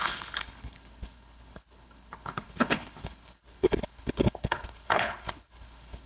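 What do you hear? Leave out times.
Plastic-sleeved metal connector pins being handled and pushed one by one into pre-drilled holes in a particleboard panel.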